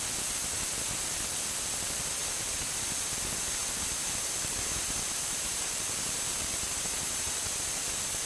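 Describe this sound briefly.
Homemade jet engine running loud and steady with its afterburner unlit: a rushing exhaust noise with a high turbine whine.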